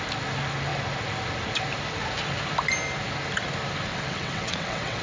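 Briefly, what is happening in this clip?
People chewing cooked chicken feet: scattered sharp smacks and crunches over a steady low hum.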